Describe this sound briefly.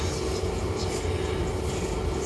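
Interior of a London double-decker bus's upper deck while the bus idles in traffic: a steady low engine rumble with a constant hum.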